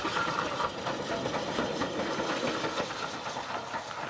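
Steam locomotive working past: a loud, rapid run of exhaust beats over a hiss of steam.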